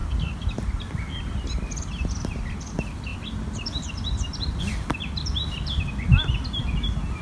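A small songbird singing a long, quick run of high chirps and twitters, over a low rumbling noise.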